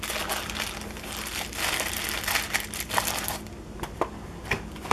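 Clear plastic bag crinkling as it is handled in a foam-lined pistol case, with dense crackling that thins out after about three and a half seconds into a few separate sharp clicks and taps.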